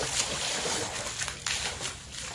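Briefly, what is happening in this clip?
Water poured from a container splashing into a swimming pool, a dissolved pool-winterizing chemical being added.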